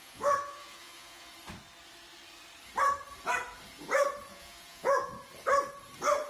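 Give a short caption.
A boxer puppy barking at a running iRobot Roomba robot vacuum, whose steady hum runs underneath.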